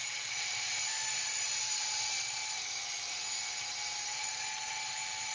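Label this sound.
ducted fan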